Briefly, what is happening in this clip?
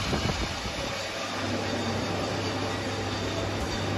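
Steady din of workshop machinery running.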